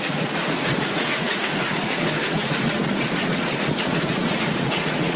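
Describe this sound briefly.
Durango & Silverton narrow-gauge train running along the track, heard from aboard: a steady noise of the cars rolling and clattering over the rails.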